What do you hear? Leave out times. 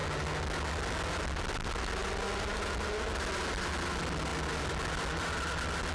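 IAME X30 125cc two-stroke kart engine running hard, heard from on board the kart, its pitch stepping up and down a little as the revs rise and fall.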